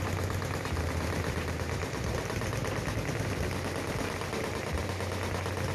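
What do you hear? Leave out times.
Many machine guns firing full-auto at once, a dense, continuous rattle of gunfire.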